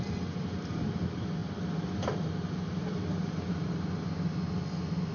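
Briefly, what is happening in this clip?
Heavy mobile crane's diesel engine running steadily under load, a low drone.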